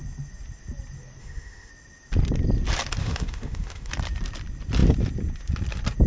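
Night insects calling in steady high tones over a faint low rumble. About two and a half seconds in, the sound turns abruptly louder to rustling and knocks from a person moving about and handling things at a low table.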